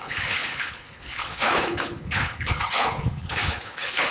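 Steel plastering trowel being loaded with wall putty: a few short, irregular scrapes and knocks.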